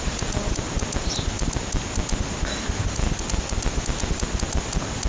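Puppy claws clicking and pattering irregularly on hard concrete paving as whippet pups scamper about. A low bump sounds at the very start.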